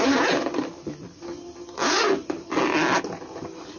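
Zipper of a hard-shell camera carry case being pulled open in three short rasping strokes.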